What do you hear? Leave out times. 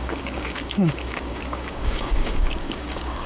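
Close-miked chewing and biting of a mouthful of pork belly and bean sprout rice, with scattered short clicks and mouth smacks, a few of them louder.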